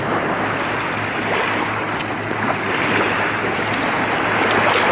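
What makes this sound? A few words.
ocean waves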